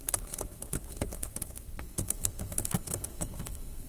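Computer keyboard typing: a run of uneven key clicks, several a second.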